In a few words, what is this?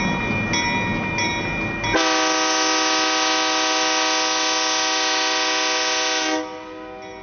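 locomotive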